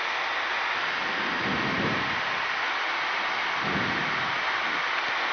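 Steady rushing hiss of airflow and engine noise inside the cockpit of a Cessna CitationJet CJ1 in flight.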